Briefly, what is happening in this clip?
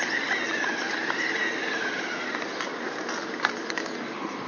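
Electric motor and gears of a toy RC side-by-side whining as it drives.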